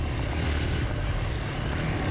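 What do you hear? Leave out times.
Hero Xpulse 200's single-cylinder four-stroke engine running under load as the motorcycle rides a dirt trail.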